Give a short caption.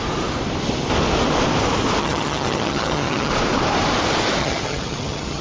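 Ocean surf breaking and washing up the beach, swelling and fading as each wave comes in, with some wind on the microphone.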